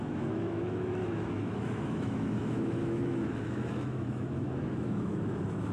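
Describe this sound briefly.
A pack of BriSCA F1 stock cars racing, several V8 engines running loud at once. Their pitches overlap and rise and fall as the cars lap.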